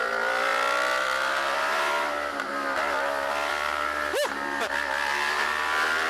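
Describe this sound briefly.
CFMoto 400NK parallel-twin motorcycle engine under way in traffic, its note rising and falling with throttle and speed.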